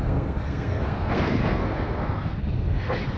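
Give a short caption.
Wind rushing over the camera's microphone on a paraglider in flight: a loud, steady buffeting rumble.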